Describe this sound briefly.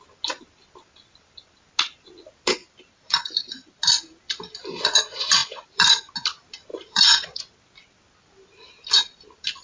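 Close-up mouth sounds of eating instant noodles: wet chewing clicks and smacks and short slurps, with now and then a metal fork scraping and clinking on a ceramic plate.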